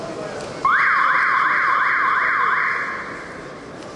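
A loud siren-like wail cutting in suddenly over arena crowd noise, sweeping up and down about three times a second for roughly two seconds before fading.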